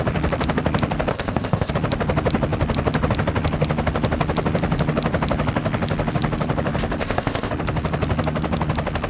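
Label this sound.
mechanical chatter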